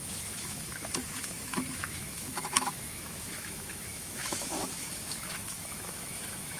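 Dry leaf litter crackling and rustling in scattered small snaps as long-tailed macaques move over the forest floor, with one sharper snap about two and a half seconds in. Underneath runs a steady low rumble and a thin high hiss.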